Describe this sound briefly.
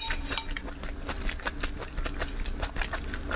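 Close-miked eating sounds: wet chewing and mouth clicks on soft salmon in a spicy sauce, over a low steady hum.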